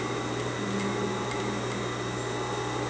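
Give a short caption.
Industrial sewing machine running steadily, its motor humming as it topstitches the waistcoat's back strap through cloth and lining.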